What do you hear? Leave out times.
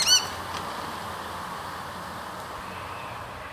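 Channel-billed cuckoos calling with loud, harsh, honking calls in repeated series.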